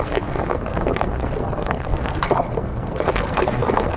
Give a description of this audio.
Waves on the Seine river, during the high tide.